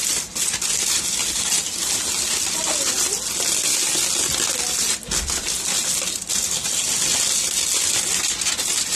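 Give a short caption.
Aluminium foil and plastic bubble wrap crinkling and rustling as hands unwrap a package, with many small crackles.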